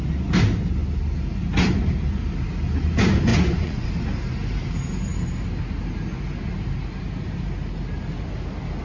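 Pickup truck towing a loaded trailer creeping onto a truck scale: three heavy clunks, the last about three and a half seconds in, as the wheels roll onto the scale platform, over a steady low rumble. The truck is an electric-converted Ford F-150, so there is no engine note.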